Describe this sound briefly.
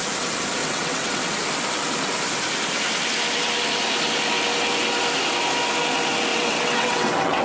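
Frick 00 circular sawmill blade cutting through a southern yellow pine log: a loud, steady high hiss of the cut with a ringing blade tone.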